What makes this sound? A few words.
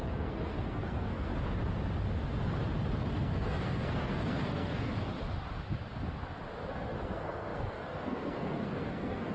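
ocean waves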